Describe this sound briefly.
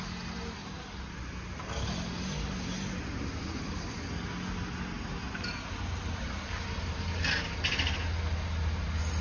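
Engine of a lowered Chevrolet Prisma running as the car creeps along at low speed.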